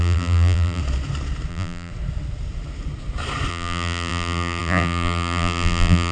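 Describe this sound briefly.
Wind buffeting the microphone of an action camera on a snowboarder riding downhill, over a steady hiss of the board sliding over snow.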